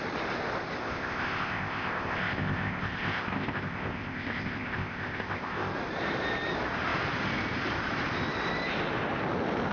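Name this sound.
wind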